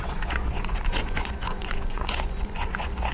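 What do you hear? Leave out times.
A rabbit chewing crisp apple slices close to the microphone.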